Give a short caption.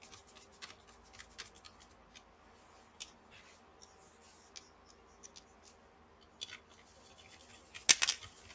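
Small plastic and metal laptop parts being handled: a laptop cooling fan and its cable worked into place in the chassis by gloved hands, giving scattered clicks and short scraping and rubbing noises.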